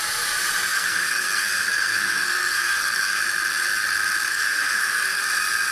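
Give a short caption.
Corded angle grinder cutting into the rusted steel frame of a Ford Model AA truck, a steady whine as the wheel bites the metal.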